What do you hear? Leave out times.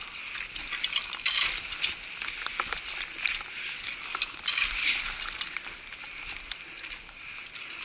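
Snow crunching and scraping as a climber moves over a snow slope.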